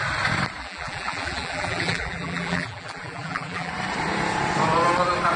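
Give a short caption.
Wooden toothed drag scraping and rattling through loose granules on the ground, with a few sharp knocks.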